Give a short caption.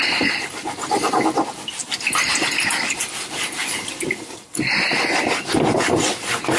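Wet cloth rubbing and scrubbing over a plastic plotter case, with water dripping.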